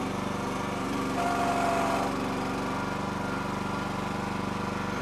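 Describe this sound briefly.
Small gas engine of a towable mini backhoe running steadily while it digs. A higher whine comes in briefly a few times as the boom and bucket hydraulics are worked, with a few sharp knocks.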